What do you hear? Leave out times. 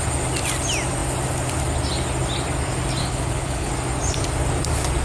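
Outdoor rural ambience: a steady low rumble, with scattered faint bird chirps and a thin steady high-pitched drone.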